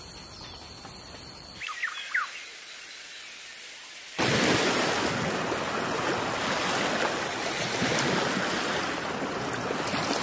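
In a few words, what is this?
ocean surf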